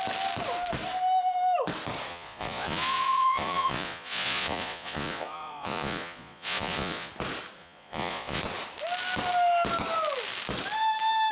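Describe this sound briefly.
Aerial fireworks going off in quick succession: a dense, irregular run of sharp bangs and crackles.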